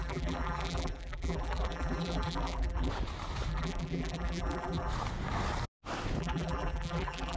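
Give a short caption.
Wind rushing over an action camera's microphone, mixed with skis carving and scraping through soft spring snow: a steady rushing noise that swells and dips through the turns.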